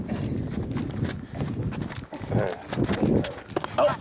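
Footsteps on gravelly dirt ground, irregular short clicks with a couple of sharper ones near the end, over faint murmured voices.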